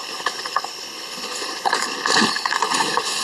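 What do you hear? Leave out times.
Kitchen scraps tumbling out of a plastic 5-gallon bucket into a compost bin: a loose, wet rustle of falling vegetable peels and eggshells.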